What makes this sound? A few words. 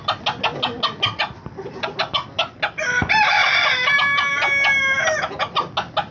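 rooster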